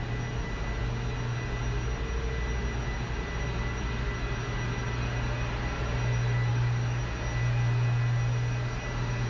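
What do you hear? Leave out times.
Loud, steady machinery noise of a cruise ship's engine room.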